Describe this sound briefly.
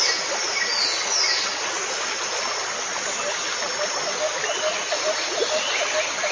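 A steady rushing hiss like running water.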